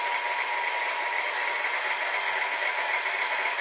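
Stand mixer running steadily with its dough hook, kneading a yeasted beignet dough; a faint, even motor hum.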